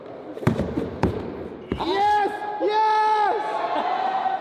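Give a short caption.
Excited shouts and exclamations from a group, broken by sharp thumps and clatters of a Onewheel board hitting a concrete floor as a rider falls.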